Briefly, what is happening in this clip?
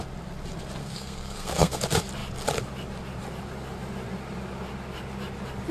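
Honeybees buzzing over an open hive.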